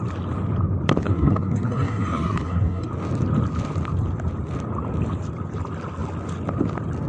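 Strong wind buffeting the microphone over choppy sea water splashing around a kayak as it is paddled, with a sharp knock about a second in.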